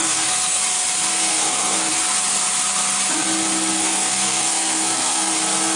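CNC milling machine cutting a metal block with an end mill: a steady high hiss with a low spindle hum that drops out and returns a couple of times.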